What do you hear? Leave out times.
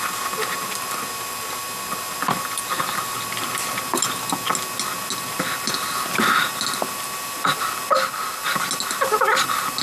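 Close-miked eating sounds: chewing of Spam and spicy instant noodles.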